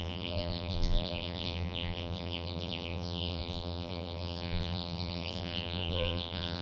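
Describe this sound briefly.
Small birds chirping continuously, with many short high chirps overlapping, over a low background rumble.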